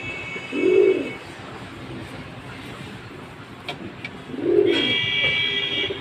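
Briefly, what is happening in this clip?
Pigeons cooing.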